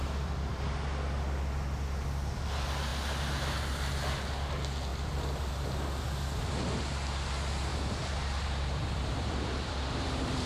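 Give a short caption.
Fire hose nozzle spraying a water stream, a steady hiss, over the constant drone of a running engine.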